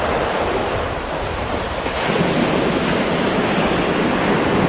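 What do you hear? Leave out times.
Small waves breaking on the shore.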